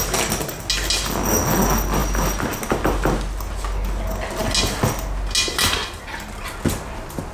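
A puppy working its way out of a soft-sided fabric pet carrier: scattered scratching, rustling and small clicks and knocks, with a few sharper knocks about five to six seconds in as it gets free and its paws hit the hard floor.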